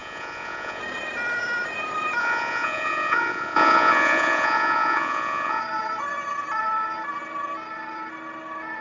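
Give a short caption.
Two-tone emergency-vehicle siren alternating steadily between a high and a low note.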